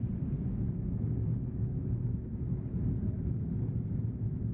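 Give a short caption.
Steady low rumble of engine and airflow noise inside an Airbus A330-300's cabin, heard from a window seat over the wing during the descent.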